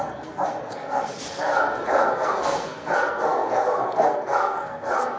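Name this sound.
dog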